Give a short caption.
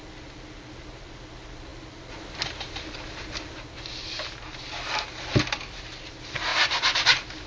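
Handling noise of a plastic model.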